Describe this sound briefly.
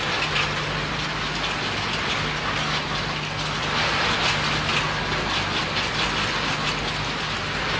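Scrap metal recycling line machinery running with a steady low hum, over a constant irregular clatter of small shredded metal pieces falling onto a steel discharge chute.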